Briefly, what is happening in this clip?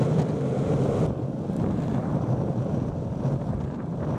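Longboard wheels rolling over asphalt, a steady rumble close to the wheels, with wind buffeting the microphone and occasional sharp knocks from bumps in the surface.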